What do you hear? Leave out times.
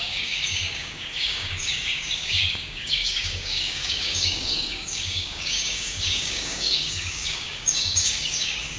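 A flock of small birds chirping continuously, many short high chirps overlapping without a break.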